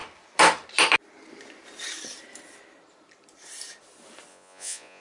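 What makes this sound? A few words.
hammer on anvil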